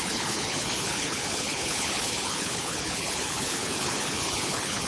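Fast, turbulent floodwater from a flood discharge rushing past, a steady, even rush of water with no let-up.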